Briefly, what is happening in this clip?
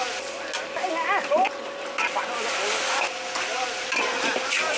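Metal ladle scraping and clacking against a large iron wok as diced chicken and peppers are stir-fried over an open fire, with repeated sharp knocks.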